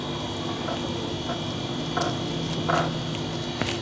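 A chicken leg being pressed and patted into a plate of flour: a few soft pats and rustles over a steady low hum.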